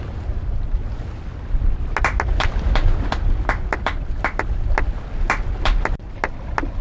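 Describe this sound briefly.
Sharp hand claps.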